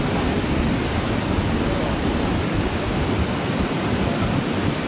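Tall waterfall plunging into a rock pool: a steady, even rush of falling water.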